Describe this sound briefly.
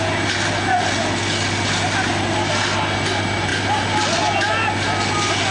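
Police water cannon running: a steady engine-and-pump drone under the rush of the water jet, with many voices shouting over it.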